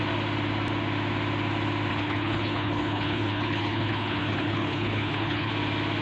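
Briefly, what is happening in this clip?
A fire truck's engine running steadily while it pumps water to the hose: a loud, constant low drone under a continuous rushing hiss.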